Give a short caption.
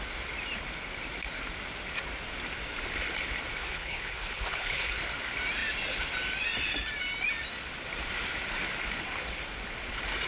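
Sea water lapping and splashing gently around a plastic sit-on-top kayak and its paddle, with faint scattered drips, over a steady low rumble.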